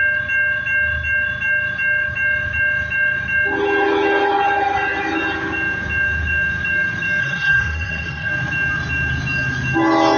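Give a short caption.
Railroad crossing bell ringing steadily while an approaching Canadian National freight locomotive sounds its air horn in the long-long-short-long grade-crossing pattern, over a low rumble from the train.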